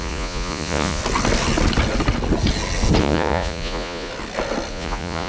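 Mountain bike rolling over rocky singletrack: tyres crunching over rock and dirt, and the bike rattling with a run of quick knocks. There is a louder, rougher stretch about three seconds in.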